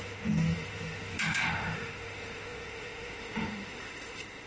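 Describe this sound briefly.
Sharp clicks and knocks.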